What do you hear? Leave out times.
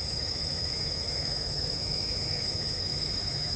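Night insects, crickets or similar, chirring steadily in a continuous high-pitched drone.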